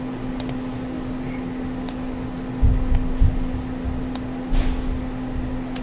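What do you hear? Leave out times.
Scattered computer mouse and keyboard clicks over a steady low hum.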